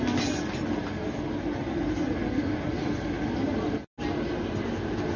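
Steady rumbling noise of a wok of water heating on the stove with wontons in it, cut briefly to silence about three and a half seconds in.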